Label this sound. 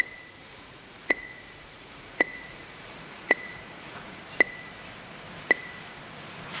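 ping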